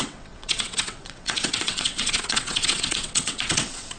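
Typing on a computer keyboard: quick runs of keystrokes, with a short pause about a second in followed by a denser run of clicks.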